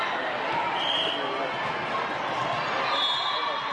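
Steady din of a large hall with several volleyball courts in play: many voices, with balls being hit and bouncing on the hard floors. A couple of short high tones cut through, about a second in and near the end.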